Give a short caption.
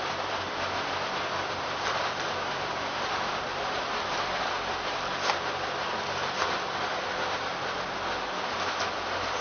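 Tarot cards being drawn from a deck and laid down one by one on a cloth-covered table.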